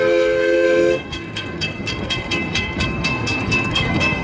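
Live steam locomotive sounding its chord whistle, which cuts off about a second in, then chuffing in quick, even beats of about four a second as it runs past.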